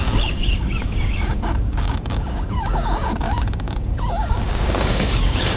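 Small birds chirping in short warbling calls over wind rumbling on the microphone, with a quick run of faint clicks about two seconds in.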